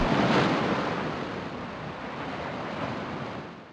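A rushing, surf-like noise that fades away toward the end and cuts off. A deep rumble under it stops just after the start.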